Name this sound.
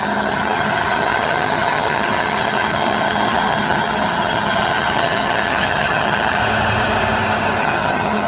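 heat gun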